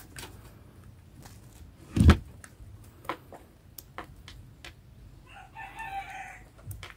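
Near-quiet, with a cat pawing at fish in a plastic tub: faint scattered taps and clicks, and one louder thump about two seconds in. About five and a half seconds in, a brief pitched animal call lasts about a second.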